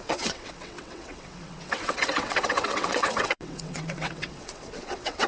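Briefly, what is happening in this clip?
Clanks, knocks and scrapes of hand tools and metal engine parts being handled, in short bursts with quieter gaps between.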